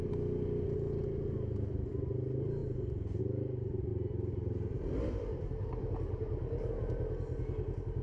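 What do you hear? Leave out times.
Side-by-side UTV engine running hard and revving, its pitch rising and falling with the throttle and shifting several times.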